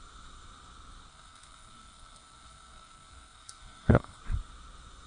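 Steady hiss of an old analog video recording with no distinct working sound. One short knock comes about three and a half seconds in, and a fainter one just after it.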